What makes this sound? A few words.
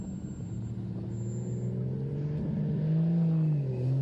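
car engine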